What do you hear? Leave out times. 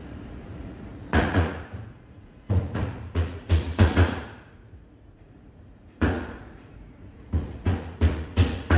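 Hammer tapping small nails into the back panel of an IKEA Billy bookcase laid flat. The blows come in about six runs of several quick strikes each, with short pauses between runs.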